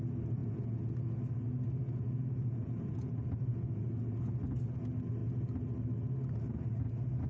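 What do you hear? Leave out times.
Cabin sound of an ATR 72 turboprop taxiing on the runway after landing: a steady low drone of the engines and propellers at low power, with a constant hum and steady higher tones that neither rise nor fall.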